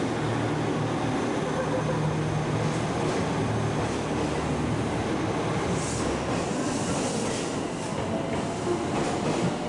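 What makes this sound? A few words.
train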